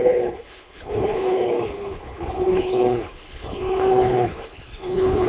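Brown bear bawling in a run of about five pitched, slightly falling wails, roughly one a second.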